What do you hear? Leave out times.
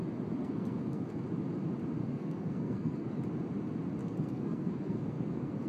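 Steady low cabin rumble of an Airbus A320 airliner in cruise, the noise of its engines and the airflow over the fuselage.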